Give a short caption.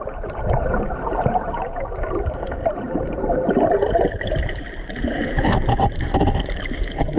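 Muffled underwater sound from a camera held below the surface while snorkeling: water sloshing and gurgling, with irregular low thuds.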